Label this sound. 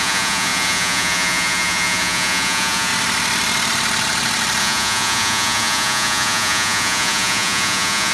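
diesel generator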